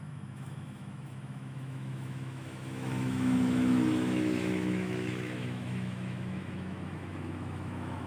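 Road vehicle engine noise: a steady low engine hum, with a vehicle swelling louder about two and a half seconds in as it passes, then easing off again.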